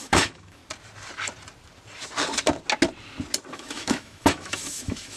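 A spiral sketchbook being set down and handled on a wooden tabletop: a string of sharp, irregular knocks and taps, with paper rustling between them.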